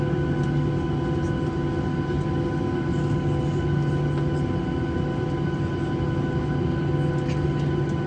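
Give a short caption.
Steady cabin hum inside a Boeing 737-800 on the ground: its CFM56 engines running at idle power, with several fixed tones over a low rumble and no build-up of thrust.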